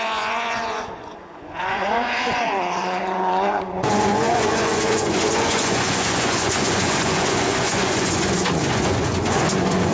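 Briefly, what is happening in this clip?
BMW M3 rally car engine revving hard with rising and falling pitch through gear changes, first heard from the roadside.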